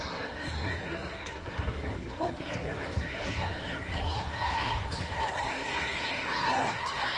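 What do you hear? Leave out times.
Basketball game sounds in a large gym: a ball bouncing on the hardwood court, sneakers squeaking, and players' voices calling out on court.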